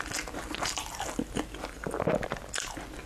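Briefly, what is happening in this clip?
Close-up eating sounds of a braided bread loaf dipped in milk: irregular crunchy bites and wet chewing, picked up by a clip-on microphone.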